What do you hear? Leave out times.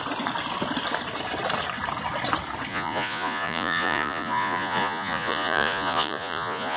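Heavy rain pouring onto a flooded street, with water gushing and splashing on the floodwater in a steady rush.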